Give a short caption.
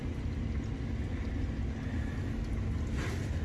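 A small 120-volt condensate pump running with a steady hum over a low rumble. Its vinyl drain tubing is clogged.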